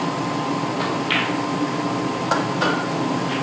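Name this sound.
snooker cue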